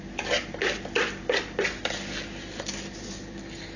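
Metal spoon clinking and scraping against a mixing bowl while spooning out muffin batter: about six quick knocks in the first two seconds, then a few lighter taps.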